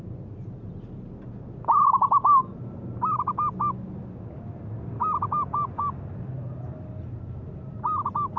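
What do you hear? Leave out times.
Zebra dove (perkutut) cooing: eight short phrases of quick stuttering coos, some loud and some softer.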